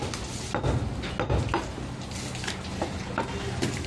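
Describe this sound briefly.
Large butcher's knife chopping goat meat against a wooden log chopping block.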